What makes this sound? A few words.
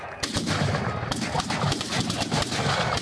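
firecrackers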